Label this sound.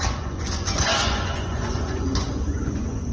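wire panel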